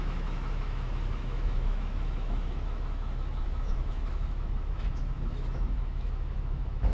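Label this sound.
truck engine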